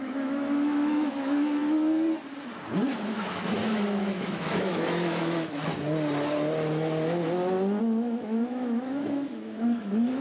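Alfa Romeo MiTo RX Super 1600 rallycross car's naturally aspirated four-cylinder engine, loud and revving under hard driving. The note drops sharply about two and a half seconds in, sinks for several seconds, then climbs and falls again with throttle and gear changes. Tyres squeal in the middle as the car slides.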